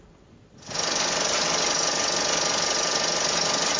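A steady, rapid mechanical rattle from the soundtrack of an old film excerpt, starting abruptly about a second in after a moment of near silence.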